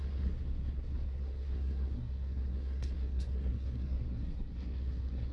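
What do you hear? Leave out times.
Interior noise of a moving double-decker bus: a steady low engine rumble and road noise.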